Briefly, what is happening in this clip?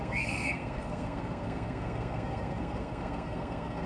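Steam train running.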